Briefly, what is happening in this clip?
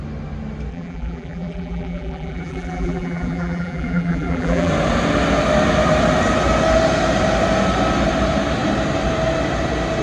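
Siemens Vectron electric locomotive running light past at low speed: wheel and rail noise under a steady electric whine.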